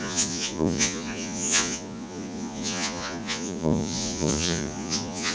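Lemon slices and sugar being kneaded and squeezed by a plastic-gloved hand in a ceramic bowl: faint, irregular squelching and clicking.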